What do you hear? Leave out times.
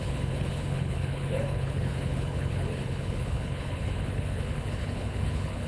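Motorcycle engine running steadily at low speed in slow town traffic, heard from the bike's onboard camera.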